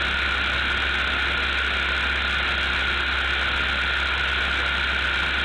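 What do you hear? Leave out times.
Multiplex Funcopter RC helicopter's electric motor and rotor in flight, heard from a camera mounted on the craft: a loud, steady high whine with rotor noise and no change in pitch.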